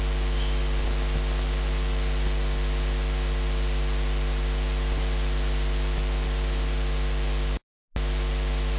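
Steady electrical mains hum with a stack of overtones and faint hiss, the background hum of the recording. It cuts out completely for a fraction of a second about seven and a half seconds in, then resumes.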